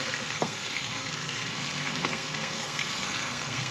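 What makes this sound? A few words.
frying food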